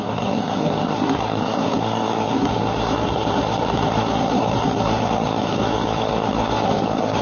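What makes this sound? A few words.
chainsaw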